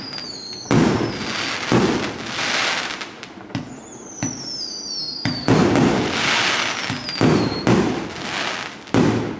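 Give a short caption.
A 140-shot compound firework cake firing a rapid sequence of shots: launch thumps and aerial bursts with crackle. Several high whistles fall in pitch between the bursts.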